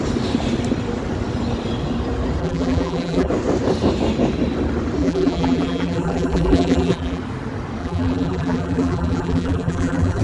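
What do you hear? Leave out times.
Freight train passing close by.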